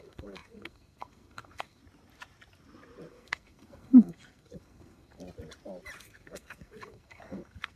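Feral pigs, a sow and her piglets, giving short, scattered low grunts while they root in leaf litter, with small clicks and rustles between them. One louder grunt comes about three and a half seconds in.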